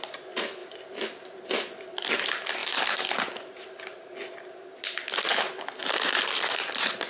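Crunchy white-chocolate kruidnoten being bitten and chewed, with a few sharp crunches. A plastic snack bag is crinkled about two seconds in and again near the end as a hand rummages in it.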